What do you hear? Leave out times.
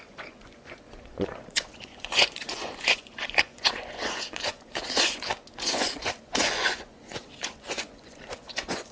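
A person chewing and biting crunchy food close to the microphone.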